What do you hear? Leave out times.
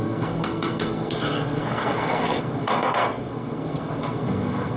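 Metal utensils clinking and scraping against a stainless steel canister as flour is scooped and levelled off with a knife for measuring. The sound is a scatter of light clinks and taps, with a few louder scrapes.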